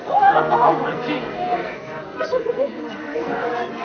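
Audience chatter: several people talking at once in a large room, with one voice louder about half a second in.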